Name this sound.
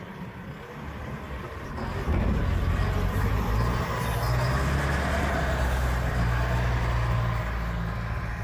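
telehandler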